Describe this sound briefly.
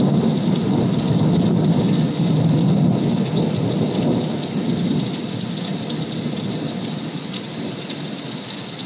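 Steady heavy rain.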